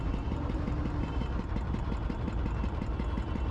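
Small engine running steadily with a fast, even knocking beat, the motor driving a roadside sugarcane juice crushing machine.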